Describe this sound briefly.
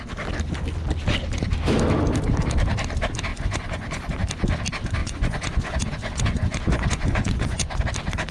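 Corgi panting close to the microphone.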